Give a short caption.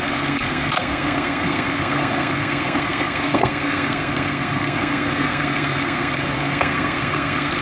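Scattered sharp metal clicks and taps as small carburetor parts and a screwdriver are handled and set down on an aluminum carburetor body and steel bench top, over a steady faint hum.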